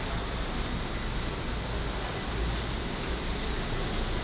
Tainan Station, East Dist., Tainan City - In the station hall
In the station hall, Traffic sound, Station Message Broadcast